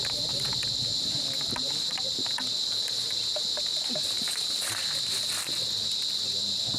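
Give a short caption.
A steady, high-pitched drone of insects calling in the forest.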